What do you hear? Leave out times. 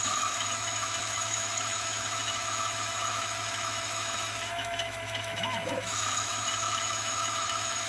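Mini metal lathe converted to CNC, running its first cuts: the spindle runs with a steady whine while the tool cuts.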